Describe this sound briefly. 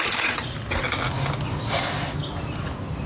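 Crinkling of plastic chip bags and food wrappers being shifted around inside a cardboard box, in two main bouts with a shorter rustle later.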